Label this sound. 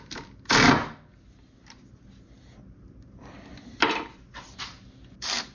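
cordless ratchet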